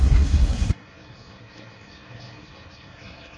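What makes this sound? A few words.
bird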